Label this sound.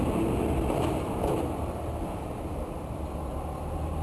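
diesel locomotive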